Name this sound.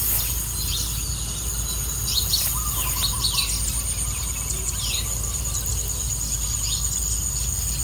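rooster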